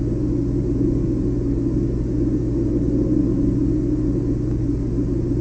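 A steady low drone, deep and even, with no strikes or changes.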